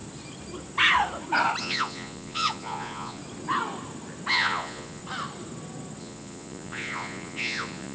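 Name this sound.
animal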